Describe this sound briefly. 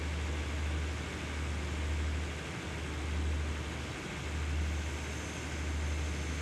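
Diesel-hauled passenger train standing at the platform with its engines running: a steady drone over a loud low rumble that comes and goes.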